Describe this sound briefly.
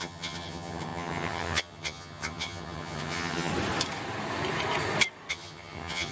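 Metal wok spatula scraping and knocking against a steel wok while long beans, pork and chili paste are stir-fried, with irregular sharp clinks over a steady frying hiss.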